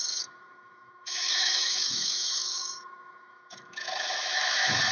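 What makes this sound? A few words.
wood lathe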